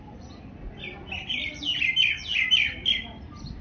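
A bird chirping: a quick run of short, falling chirps starting about a second in and stopping a little after three seconds, over faint outdoor background noise.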